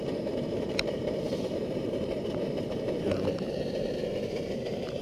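MSR Dragonfly liquid-fuel camping stove burning with a steady low roar, with a single sharp tick about half a second in.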